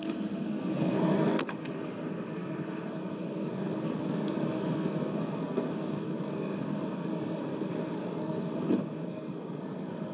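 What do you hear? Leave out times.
Car driving slowly, with a steady engine and road noise and a constant low hum.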